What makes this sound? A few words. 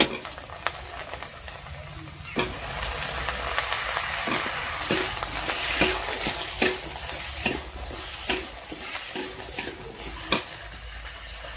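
frying food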